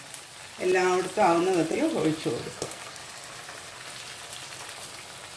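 Minced meat masala frying in a nonstick pan on the heat, a steady soft sizzle that is heard on its own through the second half, after a voice.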